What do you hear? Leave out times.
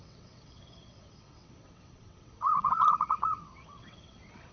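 Zebra doves cooing.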